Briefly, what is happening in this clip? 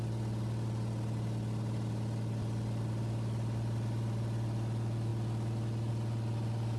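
Floatplane's propeller engine running at full takeoff power, heard from inside the cockpit as a loud, steady drone.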